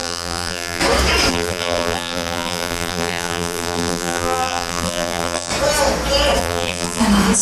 ringo - public viewing: tatort
at sunday evenings, millions of germans are watching Tatort, a very popular crime thriller. more and more it becomes a public event, to go to your favorite pub or club to watch TV.
20 September 2009